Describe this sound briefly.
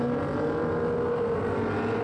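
Several dwarf race cars running at racing speed on a dirt oval, their motorcycle-derived engines overlapping, with engine notes rising and falling continuously as the cars accelerate out of the turns and pass.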